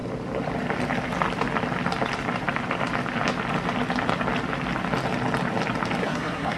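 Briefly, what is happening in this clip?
Pot of water at a rolling boil around whole sweet potatoes, a steady bubbling and crackling.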